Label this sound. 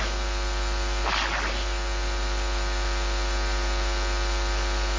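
mains hum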